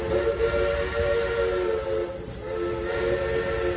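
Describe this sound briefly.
Steam locomotive's chime whistle sounding two long blasts, a chord of several notes held steady.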